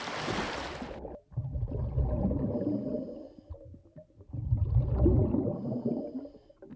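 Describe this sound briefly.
Underwater-style ambient sound.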